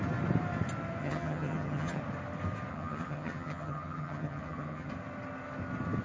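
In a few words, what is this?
tractor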